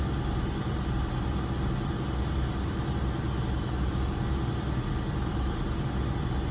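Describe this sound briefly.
Twin diesel engines of a 43 ft Albin trunk-cabin trawler running steadily underway, heard from inside the cabin as a steady low drone.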